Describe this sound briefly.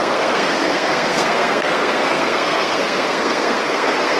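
A shallow riffle of a small trout river runs steadily over stones.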